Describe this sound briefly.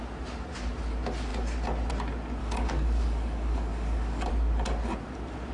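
Irregular light clicks and taps from a hand working at the front of a desktop computer case, over a steady low hum.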